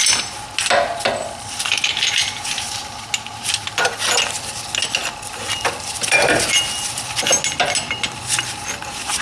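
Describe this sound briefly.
Rear brake caliper parts and brake pads being handled by hand: irregular light metallic clicks, clinks and knocks, a few of them louder.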